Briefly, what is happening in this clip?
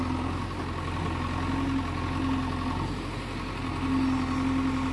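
JCB 3DX backhoe loader's diesel engine running steadily, with a higher hum that rises and falls in spells as the machine works.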